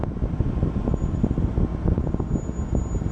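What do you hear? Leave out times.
Cabin ride noise inside a RAC EV Race 150 battery-electric city bus under way: a steady low rumble from tyres and drivetrain, with frequent small rattles and knocks and a faint steady tone underneath.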